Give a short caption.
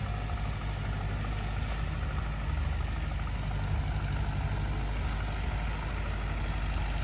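Heavy diesel engine running steadily.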